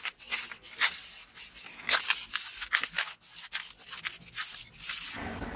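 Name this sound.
spray paint can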